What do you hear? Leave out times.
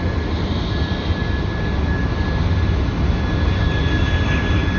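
Passenger train pulling into a station platform: a steady rumble that grows gradually louder as the locomotive and carriages draw alongside, with a thin, steady high whine throughout.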